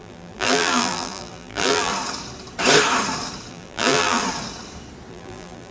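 Hamilton Beach Power Elite blender pulsed four times, about a second apart, blending a milky mix in its glass jar. Each press spins the motor and blades up sharply, then the pitch falls as they coast down.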